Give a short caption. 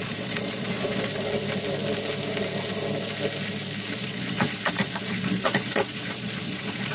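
Ground meat and onions sizzling in a nonstick wok, with scattered clicks and knocks of a plastic spatula stirring and of sliced hotdogs and mushrooms being dropped in.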